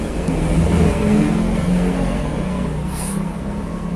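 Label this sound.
motor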